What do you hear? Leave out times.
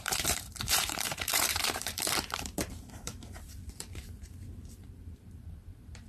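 Foil trading-card pack wrapper being torn open and crinkled. A few scattered handling rustles come first.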